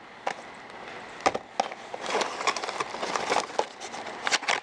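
Cardboard boxes of drill chucks being picked up and shifted against each other on a table: irregular light taps, knocks and scrapes of cardboard.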